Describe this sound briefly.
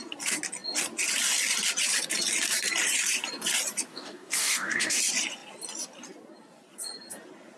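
Plastic weaving wire strands rustling and scraping as they are pulled through a tight woven knot, with scattered small clicks.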